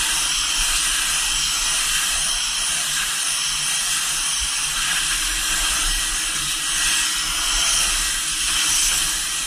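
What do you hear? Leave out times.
HVLP spray gun spraying Plasti Dip: a steady hiss of air and atomised coating, with a faint steady hum underneath.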